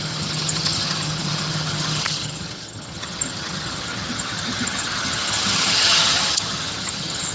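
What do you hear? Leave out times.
Noise inside a moving vehicle's cab.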